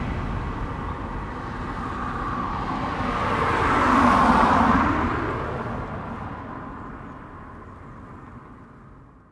Soundscapes > Nature
A recording of a train and cars passing by.
recording, Field, residential, train, car, ambience